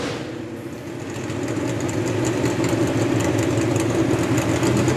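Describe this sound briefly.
A pulling truck's engine at full throttle under load.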